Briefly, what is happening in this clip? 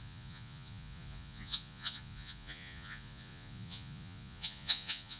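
Scattered light clicks and taps of a 5.5 mm socket driver turning out the small screws of a VDO windshield washer pump, with a loosened screw set down on the bench.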